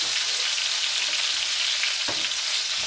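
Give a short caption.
Chef's knife on a cutting board: scattered knocks while sausage is sliced.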